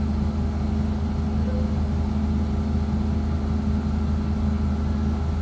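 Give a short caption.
Scania OmniCity double-decker bus engine running with a steady, even drone, heard from inside the upper deck.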